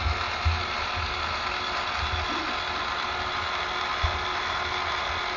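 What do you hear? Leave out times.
Robot vacuum running with a steady whir from its motors and spinning side brushes as it drives onto its self-emptying dock, with irregular low bumps underneath.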